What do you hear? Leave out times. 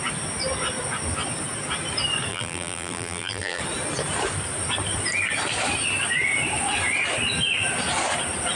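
Birds chirping in short scattered calls over a steady high-pitched buzz, with rustles and snaps of footsteps brushing through leafy undergrowth.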